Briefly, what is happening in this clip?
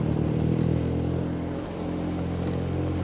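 Motorcycle engines running at road speed on a gravel road, heard from the rider's seat.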